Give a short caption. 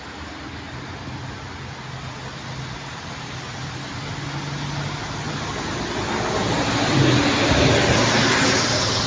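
Outdoor traffic ambience.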